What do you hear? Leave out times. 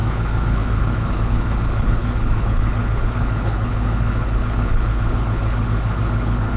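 Tractor engine running at a steady speed with the PTO driving the sprayer pump.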